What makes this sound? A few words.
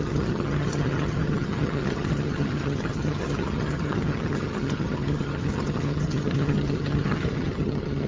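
wind noise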